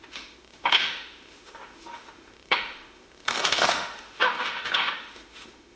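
A deck of tarot cards being shuffled and handled by hand: a series of quick papery swishes and taps, about five bursts, the loudest about three and a half seconds in.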